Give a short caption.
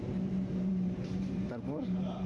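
Steady low hum inside a Dhaka Metro Rail carriage as the train runs, with a steady haze of noise under it.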